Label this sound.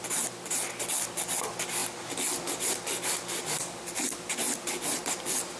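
nail file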